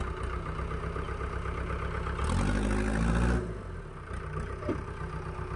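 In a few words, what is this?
tractor engine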